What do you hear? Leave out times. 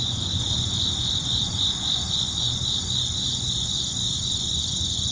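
Insect chorus: a steady, pulsing high trill.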